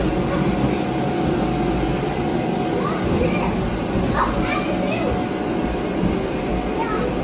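Electric blower of an inflatable bounce house running steadily with a faint whine, keeping it inflated, while children's voices and shouts come through briefly a few seconds in.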